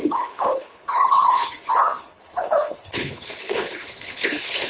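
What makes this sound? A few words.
puppy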